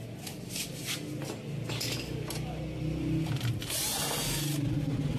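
Cordless drill at work on a window AC's sheet-metal casing as screws are backed out: a series of sharp clicks and knocks in the first couple of seconds, a short harsh burst about four seconds in, then the drill's motor running louder near the end.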